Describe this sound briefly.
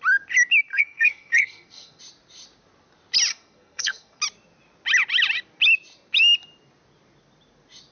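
Lesser green leafbird (cucak ijo mini) calling.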